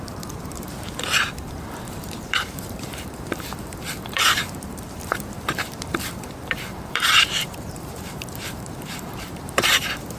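Food preparation: raw beef being coated in flour, with a few sharp clicks and knocks and short rustling scrapes, the loudest clicks about two and six and a half seconds in.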